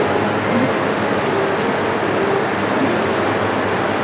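Steady hum and rush of a cold wine cellar's air conditioning and ventilation.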